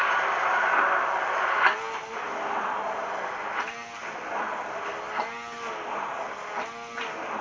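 Immersion stick blender running in a mason jar, emulsifying homemade mayonnaise. A loud, steady whir gives way to a sharp click about one and a half seconds in, then a quieter run with a short wavering tone that recurs every second or so.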